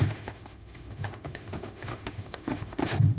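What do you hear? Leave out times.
Deodorant containers being handled and set down on a surface: a few separate knocks with light rustling between them.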